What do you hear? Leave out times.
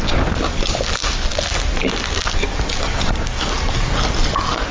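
Close-miked chewing of a mouthful of crumb-coated bread bun, with many short wet mouth clicks and soft crunches.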